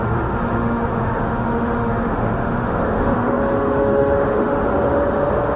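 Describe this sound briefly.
Steady road and tyre noise of a car cruising at highway speed, heard from inside the cabin, dull and mostly low in pitch.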